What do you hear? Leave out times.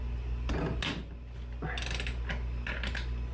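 Ratchet wrench clicking in short bursts as the cylinder-one camshaft bearing cap bolts are backed out a quarter turn at a time on a BMW M50 cylinder head.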